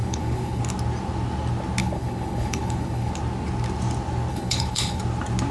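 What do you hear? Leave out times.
Fly-tying thread being wrapped onto a hook in a vise with a bobbin: scattered light ticks and clicks.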